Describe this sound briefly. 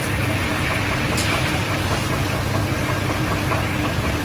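Steady hum and hiss of a commercial kitchen's wok range and extractor.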